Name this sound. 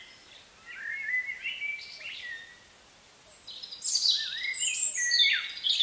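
bird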